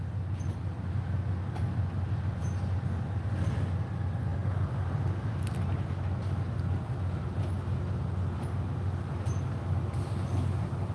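Steady low rumble of a diesel train's engine running, with a few faint ticks.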